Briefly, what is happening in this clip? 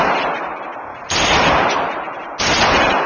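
Handgun shots fired in an indoor range.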